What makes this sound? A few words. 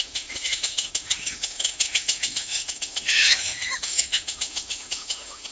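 egret chick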